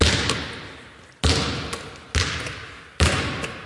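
A basketball bouncing four times on a hard floor, each bounce with a short ringing tail and the bounces coming slightly closer together.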